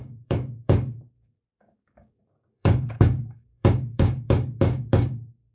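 Hammer striking a wooden-handled chisel that is being driven into a wooden desk to cut part of it away. The blows come about two or three a second: three, then after a pause of nearly two seconds a steady run of about eight more.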